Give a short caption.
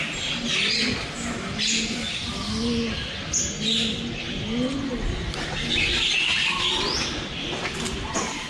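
Birds in trees: doves cooing, a low arching coo repeated over and over, with small birds chirping higher up.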